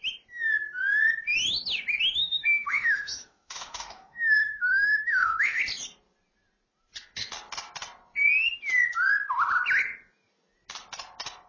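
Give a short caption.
White-rumped shama singing: phrases of clear whistled notes sliding up and down, mixed with quick rattling clicks. The phrases are broken by short pauses.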